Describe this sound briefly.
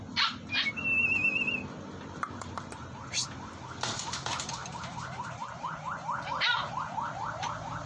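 Dogs whining.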